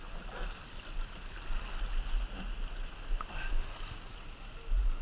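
Shallow river current running and lapping close to the microphone, with a steady low rumble.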